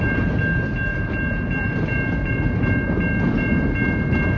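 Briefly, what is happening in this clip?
Double-stack intermodal container freight train rolling past close by.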